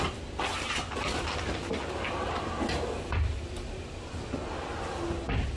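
Rustling as a plastic-wrapped pillow is handled, with four sharp knocks and thumps as things are set down and moved about a wooden platform bed, the loudest near the end.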